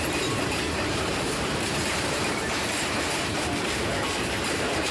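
Steel wheels of passing railcars rolling close by on jointed track: a steady, loud rumble with clicks as the wheel trucks cross a bolted rail joint.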